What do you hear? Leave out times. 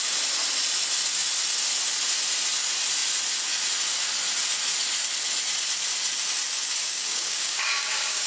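Welding arc of an automatic circumferential welding machine burning steadily as one continuous, even hiss.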